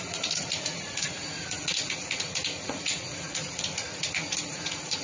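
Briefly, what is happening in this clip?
Mustard seeds, chana dal and urad dal frying in hot oil in a kadai.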